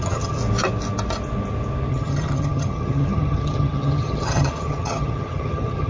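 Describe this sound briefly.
Trowel scraping and tapping on a wet cement bed while spreading mortar for paving slabs.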